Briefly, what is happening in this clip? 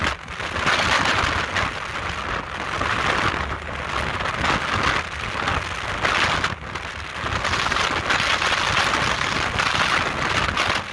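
Speedboat running flat out at about 60 mph: a loud, steady rush of wind and water noise, with wind buffeting the microphone in the open cockpit. The rush dips briefly a few times.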